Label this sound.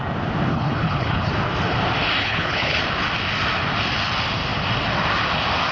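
jet engine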